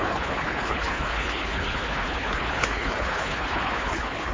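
Falling snow pattering steadily on snow-laden branches and the ground: an even, faint hiss with a few light ticks.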